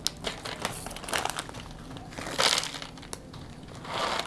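A crinkly snack bag being handled, rustling in four short bursts, with a couple of sharp clicks.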